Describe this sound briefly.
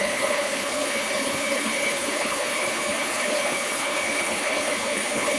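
Electric stand mixer whipping aquafaba with cream of tartar: the motor spins up quickly at high speed, runs steadily.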